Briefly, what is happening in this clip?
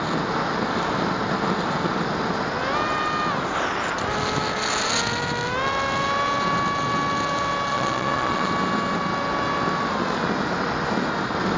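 Electric motor and propeller of a small FPV model plane whining over a steady rush of wind on the onboard camera's microphone.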